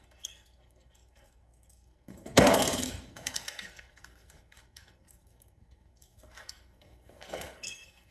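Light clicks and taps of a small plastic toy being handled, with a sudden loud clatter about two and a half seconds in and a softer one near eight seconds.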